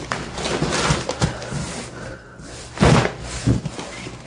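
Handling noise as a fabric compression packing cube is rustled and lifted out of a hardshell carry-on suitcase, with one sharp knock about three seconds in.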